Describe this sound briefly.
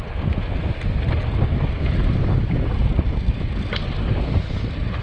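Wind noise: rushing air buffets the microphone of a camera on a road bike descending at 32 to 37 km/h, giving a steady, fluctuating low rumble.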